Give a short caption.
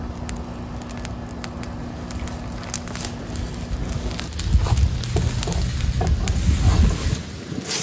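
A small pile of dry kudzu and damp oak leaves burning after a ferro-rod spark, crackling and popping throughout. A low rumble runs underneath.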